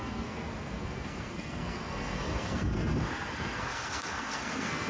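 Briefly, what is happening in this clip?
Road traffic on a town street.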